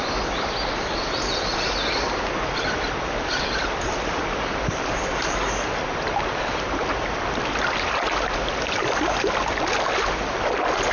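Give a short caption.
Creek water running steadily.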